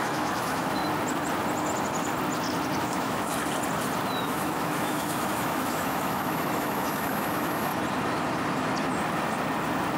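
Steady low drone of the Sam Laud freighter's engines, carried across the water, with faint, scattered high ticks and short chirps over it.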